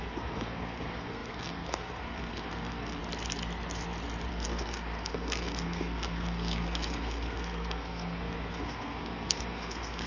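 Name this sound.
plastic wrap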